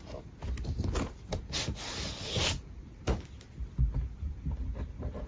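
Vinyl LP being handled and slid out of its sleeve: a sliding, papery rustle about one and a half seconds in, followed by light knocks and handling noise as the record is taken out.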